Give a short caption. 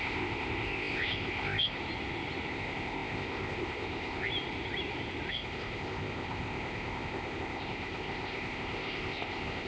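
Steady outdoor background hiss.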